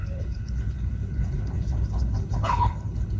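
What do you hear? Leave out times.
Chickens calling.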